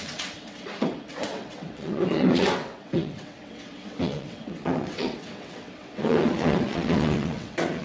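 A thin aluminium diamond-plate tool box being handled on a pickup tailgate: its lid shut, then the box lifted, turned and slid around. It gives a string of hollow metal knocks, rattles and scraping, with the loudest bang about two seconds in.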